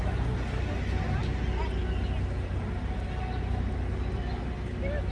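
City street noise: a steady low rumble of traffic with voices of passers-by.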